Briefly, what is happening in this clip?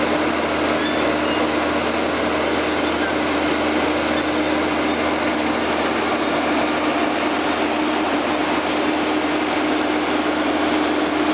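Vermeer D24X40A horizontal directional drill's diesel engine running steadily at a loud level with a constant hum, while the rig drives on its steel crawler tracks with a mechanical clatter.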